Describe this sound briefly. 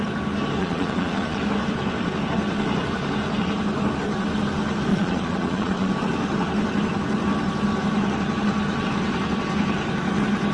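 Spiral dough mixer running steadily, its motor humming with a steady tone as the spiral hook kneads pizza dough.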